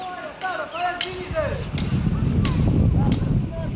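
Sharp metal clinks and knocks from climbing hardware and a metal platform frame being handled on a rock face, about one every half second to second. There are short arching calls in the first two seconds, and a low rumbling noise in the second half.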